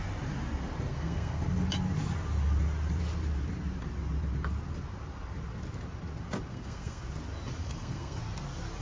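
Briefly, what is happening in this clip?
Motor vehicles passing on the street.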